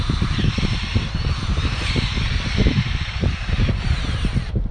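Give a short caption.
A cordless drill with a long auger-style bit runs steadily, boring a hole into the ground.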